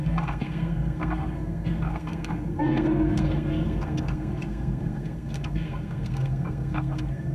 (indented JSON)
{
  "title": "waterski machine cable, Vienna",
  "date": "2011-08-12 12:44:00",
  "description": "contact mics on the stay cable of the waterski machine",
  "latitude": "48.21",
  "longitude": "16.43",
  "altitude": "158",
  "timezone": "Europe/Vienna"
}